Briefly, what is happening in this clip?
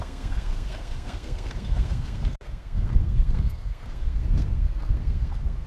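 Wind buffeting the microphone in irregular low gusts, with footsteps and faint voices underneath.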